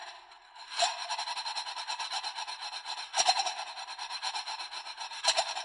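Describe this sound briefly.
Two small Tibetan singing bowls held in the bare hands and rubbed and scraped against each other.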